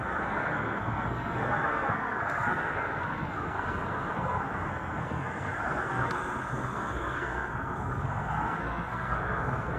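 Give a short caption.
Dense multi-lane freeway traffic: many cars' tyres and engines blending into one continuous, steady rush of noise.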